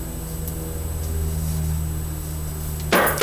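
A steady low hum, then two loud, sharp knocks in quick succession about three seconds in.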